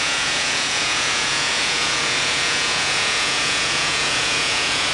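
Steady, loud rushing noise from the Bosch rolling road and its test bay, with no engine note: the run is over and the engine has come off the throttle.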